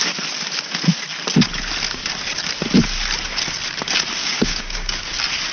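Cross-country skis sliding and scraping over snow with a steady crunching hiss and small clicks, broken by three heavier low thumps about a second and a half apart.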